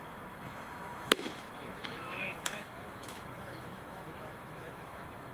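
Open-air ballpark background with one sharp, loud crack about a second in, followed by a few fainter clicks over the next two seconds.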